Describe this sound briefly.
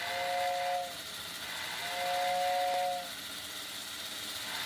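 Lionel 665 toy steam locomotive running on a roller stand with a steady whir, its tender's electric whistle blowing five two-note blasts that slide up in pitch as each starts; the fourth blast is long.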